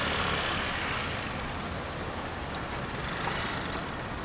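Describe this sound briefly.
City road traffic: a steady background of traffic noise.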